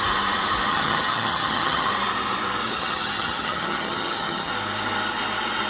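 Dremel butane torch burning with a steady hiss.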